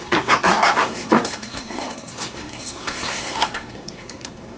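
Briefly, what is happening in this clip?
Kitchen knife cutting through a raw green cabbage onto a plastic cutting board: crisp crunching strokes in several bouts, with quieter gaps of handling between them.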